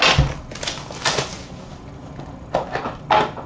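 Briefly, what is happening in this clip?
Upper Deck The Cup hockey card tin and its packaging being handled and opened by hand.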